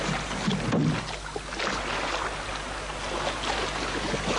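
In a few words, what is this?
dog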